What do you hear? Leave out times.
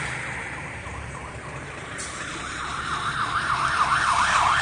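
Ambulance siren on its fast yelp.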